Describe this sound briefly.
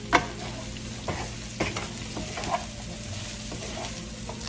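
Shrimp and minced garlic sizzling in oil in a nonstick pan while a wooden spatula stirs and turns them. The spatula knocks and scrapes against the pan in frequent, irregular strokes over the steady frying.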